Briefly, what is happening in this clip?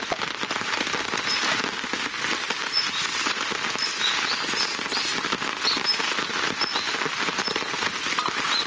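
Steady rain pattering on the tarp overhead, a dense hiss made of many fine drop ticks.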